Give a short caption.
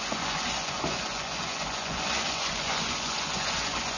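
Beef mince with bone pieces frying in oil in a wok over a high flame, a steady sizzle: the bhunai stage, with the mince's water cooked off.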